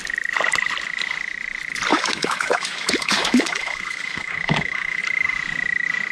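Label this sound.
frogs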